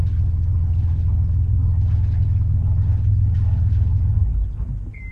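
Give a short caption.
Sailboat's inboard engine idling with a low steady rumble.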